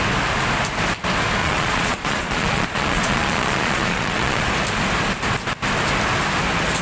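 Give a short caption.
Heavy rain falling steadily, a dense even hiss of downpour.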